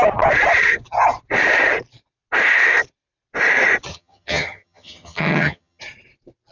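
A man breathing hard from exertion: loud, harsh gasps roughly once a second, turning into falling groans near the end.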